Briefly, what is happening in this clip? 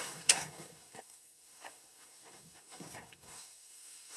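Dry kindling sticks being handled and laid into a small wood-burning stove.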